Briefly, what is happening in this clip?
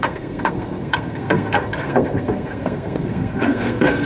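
Handling noises of a netted salmon at the side of a small aluminum boat: scattered sharp clicks and knocks.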